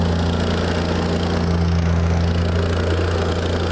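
Gas-powered plate compactor running steadily at working throttle, its small engine and vibrating plate compacting a gravel base of 3/4-inch stone and stone dust.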